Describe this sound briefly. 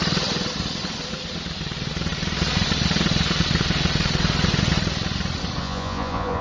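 Stationary single-cylinder diesel engine running steadily as it drives a large circular sawmill blade ripping coconut-palm logs.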